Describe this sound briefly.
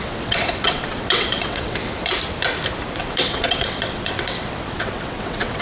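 Irregular light metallic clicks and ticks.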